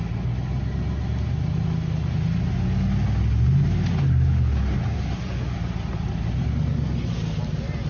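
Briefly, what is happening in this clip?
Pickup truck engine running, heard from inside the cab as the truck drives off-road.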